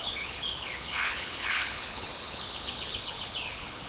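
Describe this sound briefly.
Wild songbirds singing.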